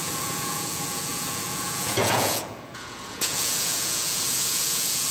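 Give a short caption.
A CNC cutting torch hissing steadily as it burns a circle through thick steel plate.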